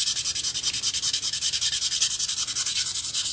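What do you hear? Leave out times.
Brass level plate being rubbed by hand on 1200-grit wet and dry sandpaper.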